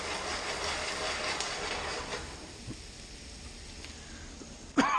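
Sliced onions sizzling in a frying pan, the sizzle louder for the first two seconds or so after the pan is tossed, then settling lower. A brief vocal sound comes near the end.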